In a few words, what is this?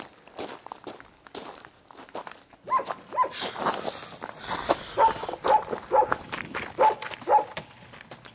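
dog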